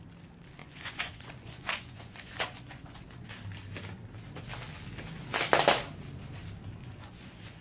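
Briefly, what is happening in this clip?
Plastic courier bag being handled and pulled open, crinkling irregularly.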